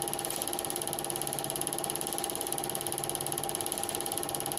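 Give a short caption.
Film projector running.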